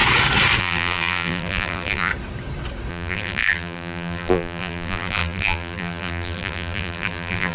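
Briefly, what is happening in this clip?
Disposable plastic glove crinkling as a gloved hand squeezes and mashes crumbled tofu in a glass bowl, in long bursts with quieter stretches and a few sharp clicks.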